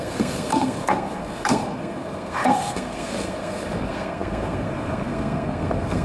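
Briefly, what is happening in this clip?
Footsteps on a tiled floor.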